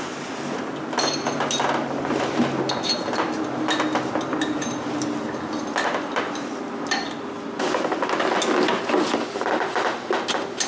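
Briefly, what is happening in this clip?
Metal hand tools clinking and a hand ratchet clicking in short runs as a puller tool is bolted onto the crankshaft harmonic balancer. The clicks and knocks come irregularly.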